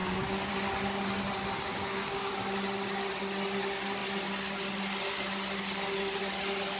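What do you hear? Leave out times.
A few knocks.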